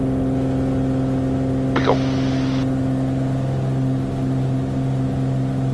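Beechcraft Bonanza's flat-six engine and propeller at full takeoff power, a steady drone through the takeoff roll and lift-off.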